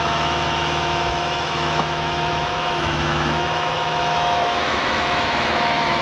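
An engine running steadily at a constant speed: an even mechanical hum with several held tones that shift slightly now and then.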